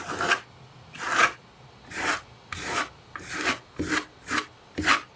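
A spatula scraping in short repeated strokes, a little under two a second and quicker near the end, across paper wet with matte medium. It is smoothing the glued paper flat and pressing out wrinkles.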